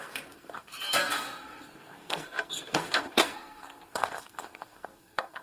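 Scattered metal clinks, knocks and rustles from a Paseco CAMP 25S kerosene heater being handled at its base, with a cluster of sharp clicks about two and a half seconds in.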